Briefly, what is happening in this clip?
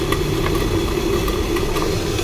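Steady hiss and rumble of a pot of hot water steaming on a gas burner under a stainless-steel steamer plate, with a few faint clicks of the steel as the rolls are set on it.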